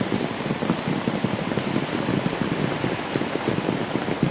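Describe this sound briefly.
Steady rain, a dense even patter of drops on an umbrella held overhead and on the wet road.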